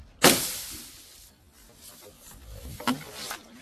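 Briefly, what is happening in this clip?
Large liquid-filled balloon handled on a wooden ramp: rubbing and rustling.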